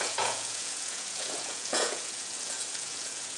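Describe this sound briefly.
Chopped tomatoes sizzling steadily in hot oil in a kadai.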